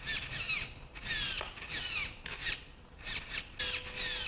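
Steering servo of an RC crawler being swung back and forth from the transmitter, whirring in a rapid series of short strokes, each falling in pitch; it is being tested just after being connected to the receiver.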